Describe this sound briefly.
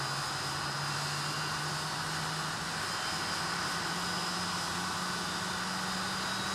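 Rolls-Royce Spey turbofan engines of a Hawker Siddeley Nimrod running on the ground: a steady jet rush under a high whine.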